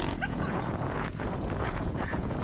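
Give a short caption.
Small motorcycle engines running as the bikes ride over a rough dirt road, a steady engine hum under rough road and air noise.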